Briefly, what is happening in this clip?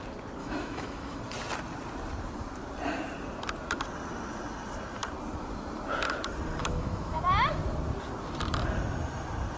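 Outdoor ambience of a walk along a rural path: a steady low rumble and hiss, faint voices, and scattered short chirps and clicks, with no single sound standing out.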